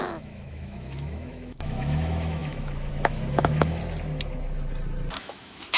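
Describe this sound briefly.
A car tyre crushing a run of objects. A whoopee cushion being squashed gives a long, low, wavering raspberry.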